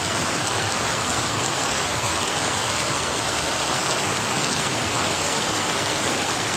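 Steady, even hiss with no separate sounds in it, brightest in the upper range.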